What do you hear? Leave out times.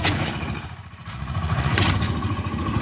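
Small engine of a motorized outrigger bangka running steadily underway at sea, with a fast, even beat.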